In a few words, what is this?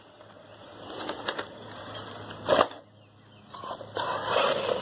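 RC truck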